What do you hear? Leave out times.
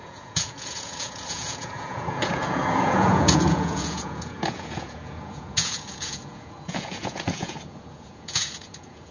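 Aluminium foil crinkling, with small taps and clicks as button mushrooms are set down on it one by one.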